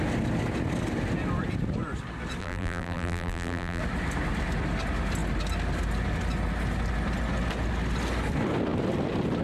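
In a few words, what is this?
truck engine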